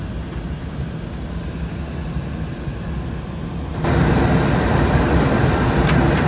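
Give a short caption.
Cockpit noise of an Embraer Legacy 600 business jet taxiing: a steady low rumble.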